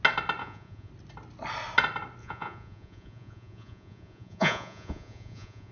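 Short, loud breathy huffs and mouth noises from someone chewing a full mouthful of food, with a short grunt near the end, against the burn of hot sauce; a sharp click about two seconds in as the food and plate are handled.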